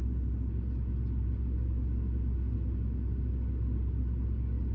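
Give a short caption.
Boeing 737-900ER cabin noise from a window seat over the wing: a steady low rumble of the jet engines while taxiing.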